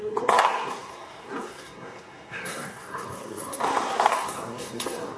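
Border Collie puppy growling and whining in play, in several bursts, as it bites at a springy doorstop that twangs back at it.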